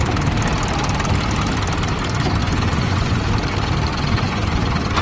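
Vintage tractor engine running steadily at low revs with an even, rapid pulsing beat, as the tractor drives across grass.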